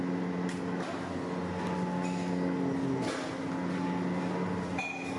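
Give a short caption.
Meat cleaver chopping frozen fish blocks on a wooden cutting board.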